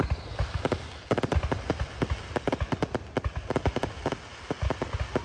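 Aerial fireworks bursting overhead: a dense, irregular run of pops, bangs and crackles from many shells going off in quick succession.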